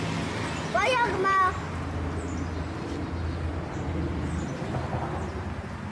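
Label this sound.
child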